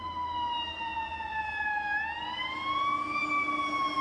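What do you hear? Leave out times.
Fire engine siren wailing.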